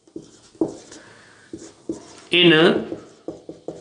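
Marker pen writing on a whiteboard: a string of short taps and scratches as each stroke is made, with a faint brief squeak a little over half a second in. A man's voice says one word past the middle, louder than the writing.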